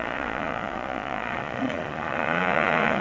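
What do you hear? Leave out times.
Diesel engine of a backhoe loader running as it digs.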